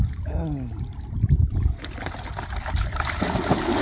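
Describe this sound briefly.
Muddy water splashing and sloshing around people wading waist-deep and feeling for fish by hand.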